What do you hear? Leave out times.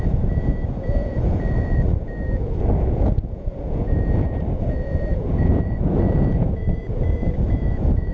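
Paragliding variometer beeping in lift.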